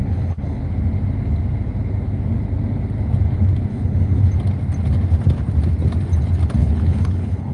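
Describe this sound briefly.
Steady low rumble of a moving intercity coach, its engine and road noise heard from inside the passenger cabin.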